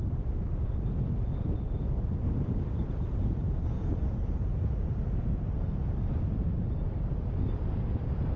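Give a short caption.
A car driving on the road: steady low rumble of road and wind noise, with wind buffeting the microphone. A faint high whine comes and goes.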